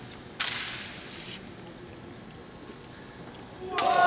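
A single sharp slap of a drill rifle striking a cadet's hands about half a second in, trailed by a short echo in the big hall, with a few faint taps after it. Near the end a swell of crowd noise begins.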